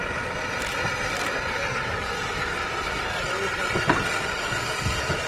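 Narrow-gauge steam tank locomotive drawing near at walking pace, with a steady hiss of steam and a sharp knock about four seconds in, then a few lighter knocks near the end. Voices murmur in the background.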